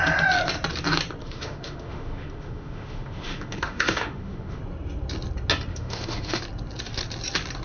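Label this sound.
animal call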